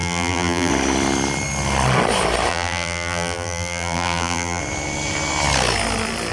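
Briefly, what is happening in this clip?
Align T-Rex 600 electric RC helicopter flying aerobatics: a steady high whine over the pulsing sound of the main rotor, rising and falling in pitch again and again as the helicopter flips, rolls and swoops past.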